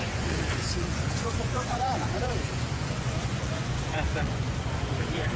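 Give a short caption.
Busy street ambience.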